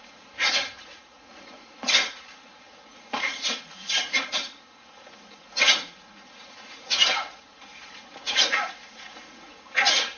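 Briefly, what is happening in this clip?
A group performing an ITF taekwon-do pattern in unison.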